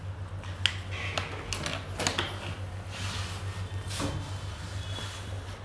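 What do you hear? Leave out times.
Whiteboard marker scratching and tapping on the board in short strokes, with a few sharp clicks, over a steady low hum.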